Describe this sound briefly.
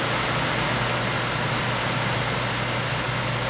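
Heavy wind-driven rain of a severe storm pouring down, a steady loud noise with a deep low rumble beneath it.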